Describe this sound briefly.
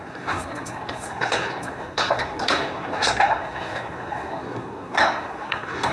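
Small C-clamps being screwed down and handled against a sheet-aluminium flap spar: scattered light metal clicks and taps, a dozen or so at uneven intervals, with faint rubbing between.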